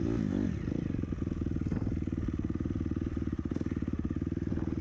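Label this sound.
engine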